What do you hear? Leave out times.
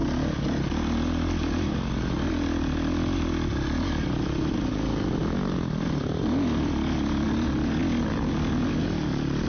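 Dirt bike engine revving up and down under throttle on a steep off-road climb, picked up loud and close by the rider's camera.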